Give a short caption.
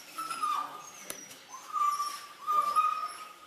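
Bully kutta puppy whining during rough play-wrestling with another puppy.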